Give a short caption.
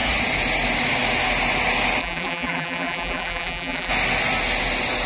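Leister Triac ST hot air gun running, its fan blowing hot air in a steady airy hiss with a low hum underneath that shifts a couple of times. The fan motor is running again after its burnt-out stator was repaired.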